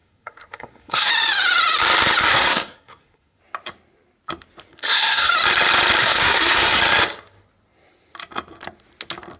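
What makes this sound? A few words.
impact driver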